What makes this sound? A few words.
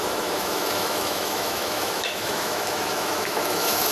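frying meat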